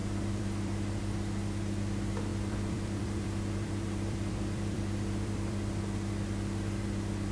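Steady electrical mains hum, a low tone with a couple of evenly spaced higher overtones, over a faint hiss.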